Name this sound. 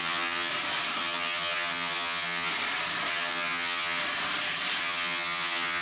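frying food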